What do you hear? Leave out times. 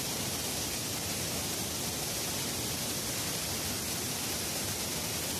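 Loud, steady rush of white water pouring down a steep concrete canal cascade, churning into foam.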